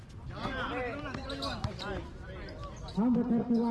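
Players shouting on an outdoor basketball court, several voices calling over one another, with a basketball bouncing on the hard court. About three seconds in, one loud voice holds a long shout.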